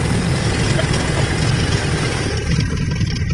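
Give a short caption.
Steady low rumble of a sailing catamaran under way.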